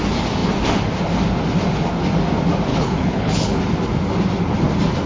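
Tram running along the track, heard from inside the passenger car: a steady rumble of the wheels on the rails, with a short high hiss about three seconds in.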